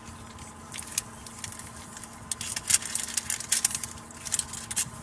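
Steady low hum of a car heard from inside its cabin, with scattered light clicks and rustles.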